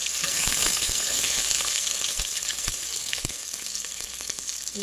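Sliced onion sizzling as it hits hot olive oil in an aluminium pot. The hiss starts suddenly and eases slightly over a few seconds, with scattered sharp pops of spattering oil.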